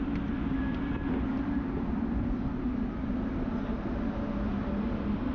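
Steady low mechanical drone of a cruise ship's machinery, a constant hum with rumble underneath, holding level throughout.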